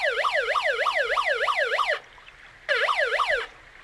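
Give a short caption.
Underwater signalling siren heard through the water.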